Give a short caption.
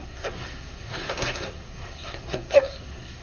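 Irregular clicks, knocks and rubbing of a 1986 Ford F-150's headlamp bezel and trim being wrestled back into place against the grille by hand.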